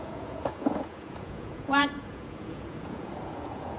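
Steady low background noise with a single spoken word, "one", about halfway through, and a couple of faint short knocks shortly before the first second.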